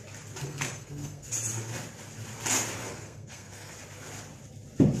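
Plastic wrapping crinkling and rustling in short bursts as it is cut and pulled off dumbbell weight plates, with a dull knock about five seconds in.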